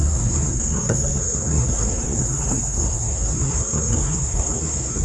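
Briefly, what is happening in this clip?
Steady high-pitched drone of insects, with a low rumble underneath.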